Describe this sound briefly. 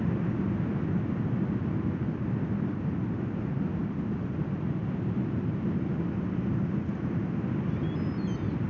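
Ocean surf on a sandy beach: a steady, low rush with no separate wave crashes standing out.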